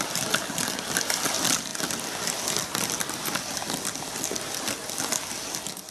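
Several glass marbles rolling down a zigzag marble run folded from paper: a continuous papery rolling noise with many small clicks as the marbles strike the paper walls at the turns and knock against each other in the catch tray.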